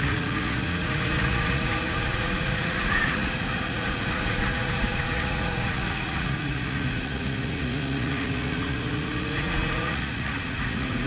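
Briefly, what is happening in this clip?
Sport motorcycle engine heard from on board, running at a moderate cruise. Its pitch rises and falls slowly with the throttle, with a couple of abrupt steps as gears change, over steady wind and road rush.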